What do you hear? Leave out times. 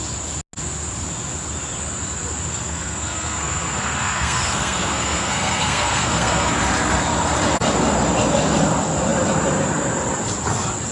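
Steady high-pitched insect chorus.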